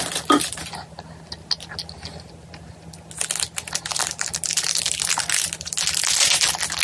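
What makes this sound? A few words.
plastic wrapper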